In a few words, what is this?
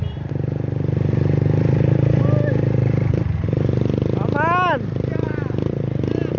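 motorcycle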